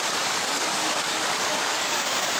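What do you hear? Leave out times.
Steady rain falling on trees and grass.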